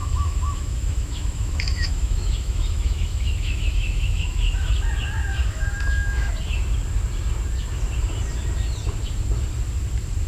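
Birds calling in the background: a quick series of short repeated notes near the start and again near the end, and a faster chattering run of higher notes in the middle. Under them runs a low steady rumble and a constant high-pitched tone.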